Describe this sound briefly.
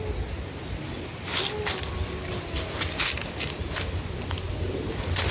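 Dry leaves and twigs crackling and snapping in a string of sharp irregular clicks as a wild boar roots and steps through leaf litter. A dove coos faintly a few times in the background.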